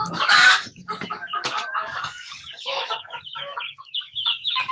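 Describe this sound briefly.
A flock of Rhode Island Red hens clucking and calling as they feed on coconut pulp.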